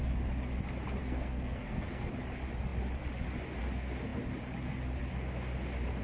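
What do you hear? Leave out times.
Small plywood boat running fast under a home-built electric outboard at about 4.5 kW: water rushing and splashing in the wake, with wind on the microphone. Underneath, a steady low hum.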